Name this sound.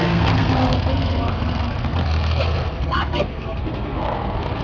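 race car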